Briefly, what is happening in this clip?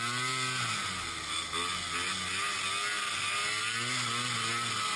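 Vintage racing snowmobile's two-stroke engine heard from the rider's helmet.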